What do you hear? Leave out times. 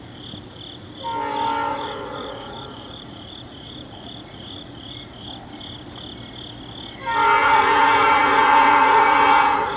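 Locomotive horn sounding a chord.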